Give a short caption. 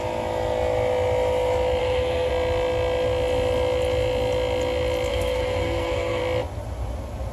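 Small electric pump of a 5-gallon water dispenser running with a steady hum.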